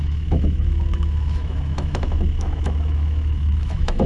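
Scattered sharp clicks and knocks of a hooked sea bass and the fishing line being handled by hand, over a steady low rumble.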